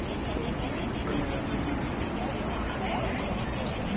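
Insect chirping in a steady, high-pitched pulsing trill of about eight pulses a second.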